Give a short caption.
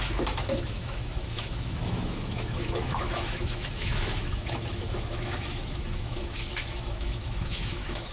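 Water running from a wall tap onto a tiled floor, with occasional splashes as water is poured from a plastic mug over a wet dog's coat.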